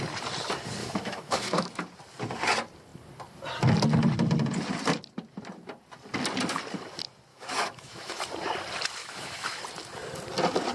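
Knocks, rustling and wind on the microphone as someone moves about in a small dinghy, with a louder low rumble about three and a half seconds in. No outboard is running.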